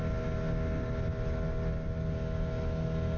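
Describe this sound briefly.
Motorboat engine running at a steady pitch while the boat cruises, a constant droning hum with no change in speed.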